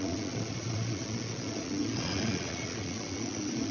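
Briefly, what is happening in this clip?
Steady hum of running industrial machinery and control-cabinet cooling fans, with a low drone and a thin high whine held throughout.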